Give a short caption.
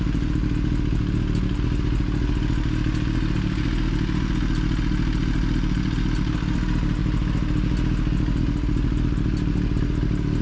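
2021 Kawasaki ZX-10RR's inline-four engine idling through a full Graves titanium exhaust.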